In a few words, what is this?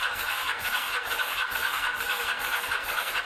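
motorcycle starter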